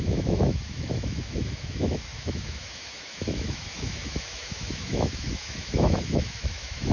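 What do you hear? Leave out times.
Strong, gusty wind blowing through a reed bed: a steady rustling hiss from the stems, with irregular low gusts buffeting the microphone.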